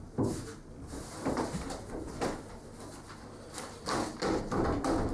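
Sheets of paper being handled and rustled: a few separate rustles at first, then a quicker run of them about three and a half seconds in.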